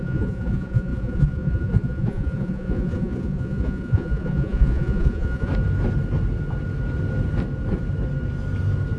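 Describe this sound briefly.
Hakone Tozan Railway Moha 1-type electric car Moha 106 running uphill on the mountain line, heard inside the cab: a steady low rumble of wheels and running gear with rattling clicks and a thin high whine throughout.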